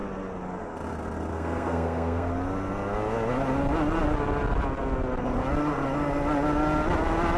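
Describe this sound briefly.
Rotax Junior Max kart's 125 cc single-cylinder two-stroke engine, loud and close, revving up and down as the kart pulls away.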